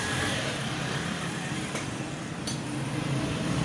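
Steady background noise with a few faint small clicks, two of them near the middle, as loose stripped wire ends are handled and untwisted.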